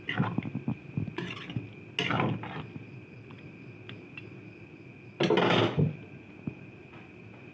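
A metal spoon scraping and knocking against a metal wok while stirring chunks of pork and potato in sauce. It comes in several short bursts, the loudest a little past the middle.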